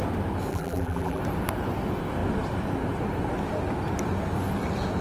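Steady low rumble of an aircraft tug's engine towing a Boeing 777-300ER across the apron, with a single sharp click about one and a half seconds in.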